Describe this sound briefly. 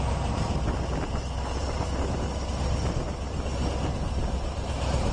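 Alsthom AD24C diesel-electric locomotive running past slowly, its diesel engine a loud low steady drone.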